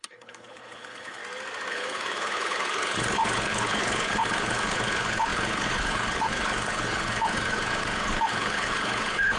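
Film projector running with a steady, even mechanical clatter that fades in over the first three seconds. Over it, six short beeps sound one second apart, then a single higher beep near the end, like a film countdown leader.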